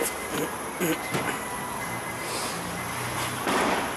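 Boot floor cover being handled by its strap: a few sharp clicks and knocks in the first second and a half, then a short, loud rush of noise near the end.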